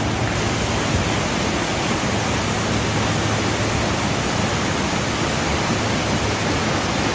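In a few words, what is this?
waterfall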